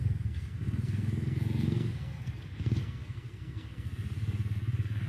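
A small engine running steadily, with a fast, even pulse.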